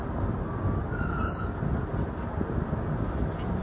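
A high-pitched squeal of several steady tones starts about half a second in and lasts about two seconds, loudest near its middle, over a steady low background noise.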